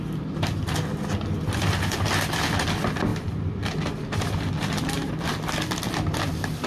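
Brown paper bag rustling and crinkling as it is handled on a stone counter, with scattered light clicks and knocks and two sharp ticks a little past two and a half seconds in, over a steady low hum.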